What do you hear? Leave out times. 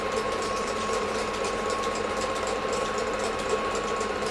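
Film projector running: a steady, rapid mechanical clatter from the film-advance mechanism, with a steady whine and an occasional louder click.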